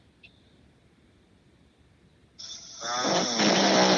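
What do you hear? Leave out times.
Loud snoring in sleep.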